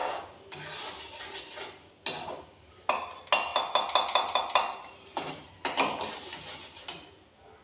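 Metal slotted spoon knocking and scraping against a frying pan while paneer is fried in oil, with scattered single knocks and a quick run of about ten ringing clinks midway.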